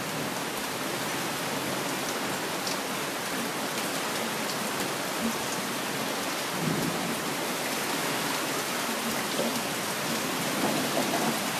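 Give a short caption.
Rain pouring down, a steady dense hiss of many drops that grows slightly louder as it goes on.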